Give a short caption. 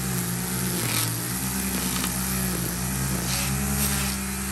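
Stihl FS 91 R string trimmer running at working speed through thick grass.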